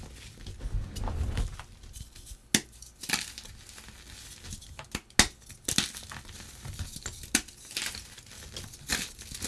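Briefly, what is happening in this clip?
Blocks of chalk crushed and crumbled by hand over a bowl of broken chalk and charcoal powder: irregular crunching with many sharp snaps as pieces break.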